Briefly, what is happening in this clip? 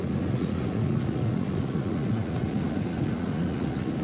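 Tabletop wet grinder running steadily, its stone rollers churning soaked rice into idli batter: a continuous motor hum with a wet grinding rumble.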